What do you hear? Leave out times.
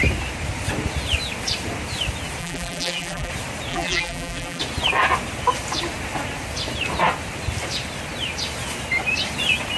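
Chickens clucking quietly.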